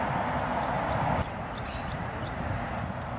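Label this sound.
road traffic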